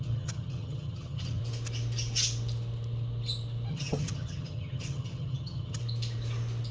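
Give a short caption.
Foam squishy toys squeezed and handled by hand: soft rustling and crinkling of foam against fingers.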